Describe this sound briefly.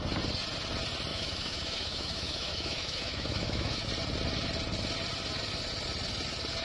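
A homemade engine-driven circular sawbench running steadily while its blade rips teak boards.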